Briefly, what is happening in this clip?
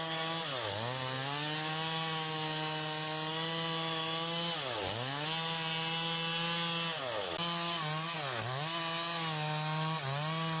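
Stihl two-stroke chainsaw cutting through timber at high revs, its engine pitch repeatedly dipping as the chain bogs under load and recovering.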